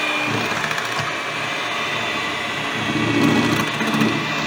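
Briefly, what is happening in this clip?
Handheld electric mixer running steadily, its two beaters turning through dry flour in a glass bowl, a loud motor whine over a rough whirring hum.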